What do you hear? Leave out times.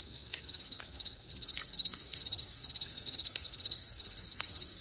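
Night insects, crickets, chirping.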